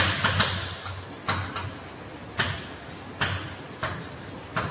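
Chalk writing on a blackboard: about nine irregular strokes, each a sharp tap followed by a short scratch as the letters are written.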